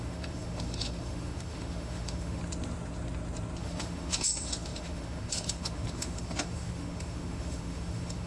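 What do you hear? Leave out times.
Small metal clicks and knocks from a screwdriver and aluminium heat sinks being handled on an amplifier chassis.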